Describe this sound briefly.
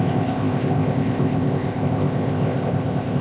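Grizzly G9972Z benchtop metal lathe running steadily with a low, even hum while facing a 6061 aluminium workpiece, throwing stringy chips.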